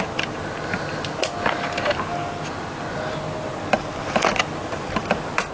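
A few sharp clicks and taps from handling a hand-held camera, loudest about one and a half, four and a half and five and a half seconds in, over a quiet room.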